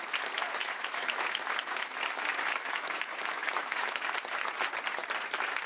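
Crowd applauding: many people clapping at once, a dense, steady run of hand claps.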